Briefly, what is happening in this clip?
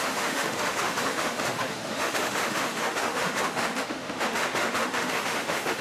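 Freight cars rolling past with steady wheel-on-rail clatter.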